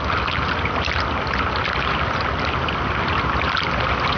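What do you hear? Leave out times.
Small ripples lapping and trickling at the water's edge, a steady soft wash with many tiny clicks and splashes.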